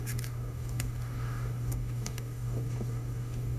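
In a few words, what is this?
flux pen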